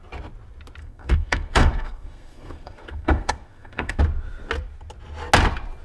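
Plastic trim clips of a 2008 Jeep Wrangler's dash bezel popping loose as the bezel is pried off with a plastic panel tool: a string of sharp clicks and snaps, the loudest about one and a half seconds in and near the end.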